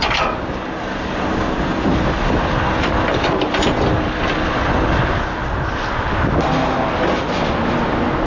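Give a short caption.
Ratchet wheel strap on a car transporter being tightened and handled, giving irregular metallic clicks and knocks. Under it runs a steady low engine rumble.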